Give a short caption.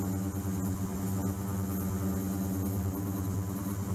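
Ultrasonic cleaning tank running with water flowing through it: a steady buzzing hum with a high hiss over it.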